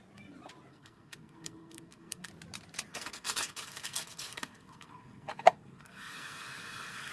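Clear plastic film crinkling and crackling as it is pressed and stretched over a motorbike headlamp lens. A sharp click comes about five and a half seconds in, then an electric heat gun blows steadily for nearly two seconds near the end.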